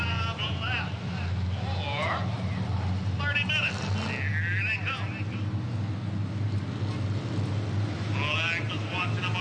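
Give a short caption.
A field of dirt-track stock cars running as a pack, their engines rumbling steadily at low speed.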